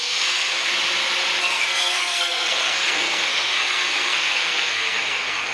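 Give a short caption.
Handheld angle grinder cutting a round hole in a gypsum ceiling tile.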